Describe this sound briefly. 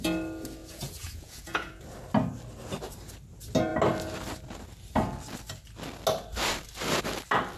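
Irregular metallic clunks, knocks and scraping as a Honda Prelude CV axle is worked into place against the front suspension parts.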